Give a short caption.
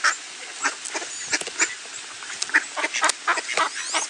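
Mallard ducks quacking in repeated runs of short, rapid calls.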